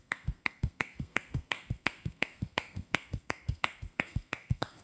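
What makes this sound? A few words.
head massage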